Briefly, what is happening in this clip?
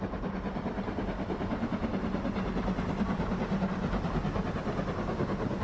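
Steam locomotive approaching, its exhaust chuffing grows steadily louder as the train nears.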